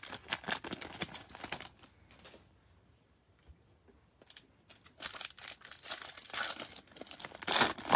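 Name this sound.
card pack wrapper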